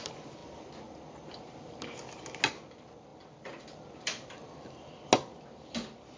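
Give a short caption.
A fork clinks and scrapes on a plate in several sharp, separate clicks, with quiet chewing and mouth sounds of eating broccoli between them.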